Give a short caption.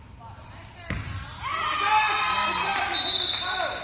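Volleyball being played in a gym: the ball is struck with two sharp smacks, players shout over each other, and three brief shrill high-pitched sounds ring out over the hall's echo.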